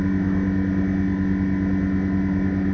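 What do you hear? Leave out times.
Steady electrical hum: two strong low tones with fainter higher lines, unchanging throughout, a constant buzz in the recording rather than anything from the scene.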